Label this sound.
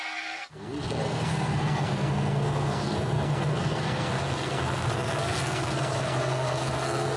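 race cars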